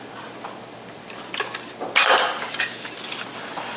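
Honeywell Pentax Spotmatic's rewind knob pulled up and its back door unlatching with a click about two seconds in, followed by a few lighter clicks as the door is swung open.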